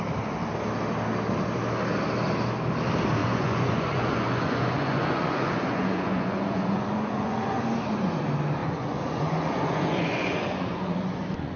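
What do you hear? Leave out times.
Street traffic: motor vehicle engines running and passing, a steady low engine drone under road noise.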